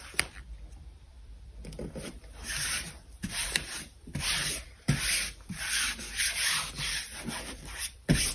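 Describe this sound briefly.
A hand rubbing and smoothing a repositionable canvas wall decal against a wall, in a series of scraping strokes broken by three sharp knocks as the palm presses it on.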